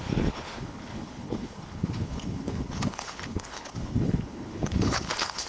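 Footsteps on grass: soft, irregular thuds of someone walking, with a burst of clicks and rustling near the end, the loudest a sharp click just before it ends.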